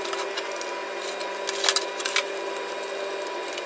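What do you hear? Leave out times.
Scattered light clicks and knocks of cardboard packaging and plastic CCTV camera housings being handled and set down, over a faint steady hum of several tones.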